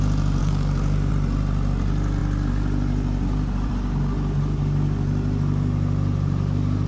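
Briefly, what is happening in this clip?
Suzuki GSX-S1000F's inline-four engine idling steadily.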